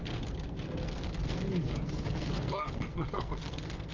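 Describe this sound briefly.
Heavy rain falling on a car's roof and windshield, heard from inside the car as a steady hiss.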